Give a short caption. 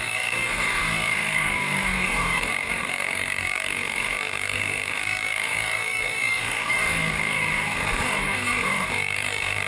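Single-cylinder Honda GX200-clone go-kart engine racing flat out.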